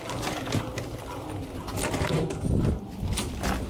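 A bird cooing, with a few sharp clicks or knocks, the loudest about two seconds in.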